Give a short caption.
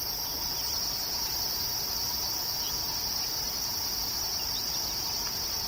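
Steady, high-pitched chorus of insects in the background, with a few faint, short chirps now and then.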